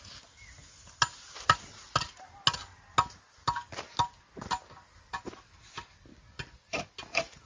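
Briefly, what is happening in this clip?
Concrete blocks being handled and set on a block wall: a run of sharp knocks, taps and clicks of block on block.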